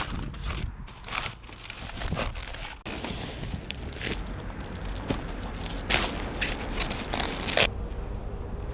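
Crumpled kraft packing paper rustling and crackling as it is pulled out of a cardboard box, then plastic wrapping rustling as the e-scooter is unwrapped. The rustles come in irregular handfuls, loudest near the end.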